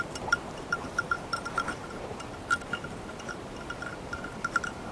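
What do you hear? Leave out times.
Bell on a hunting dog's collar ringing in quick, irregular clusters of small chimes as the dog moves through dead bracken, questing for a woodcock.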